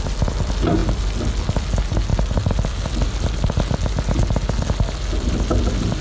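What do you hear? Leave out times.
Chicken, onions and raisins sizzling in a stainless steel pan, with a few sharp clicks and soft knocks as green olives are set in among them.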